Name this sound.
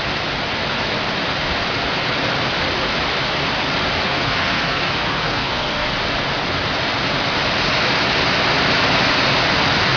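rain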